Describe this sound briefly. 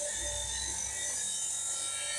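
Hydraulic hose crimping machine's motor-driven pump running steadily, a constant whine over a hiss and low hum.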